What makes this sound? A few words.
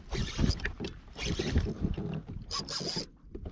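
water on kayak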